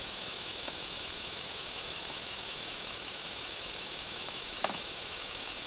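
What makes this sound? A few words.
insects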